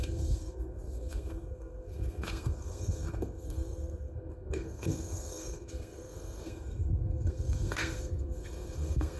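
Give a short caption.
Handling of coloring-book paper pages and the phone: soft rustling and rubbing with scattered clicks and knocks.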